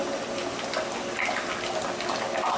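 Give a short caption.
Dog eating soft cooked potato and gizzards from a stainless-steel bowl.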